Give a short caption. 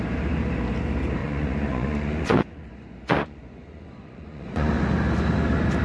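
Tugboat's diesel engine running steadily: a constant low rumble under a wash of noise.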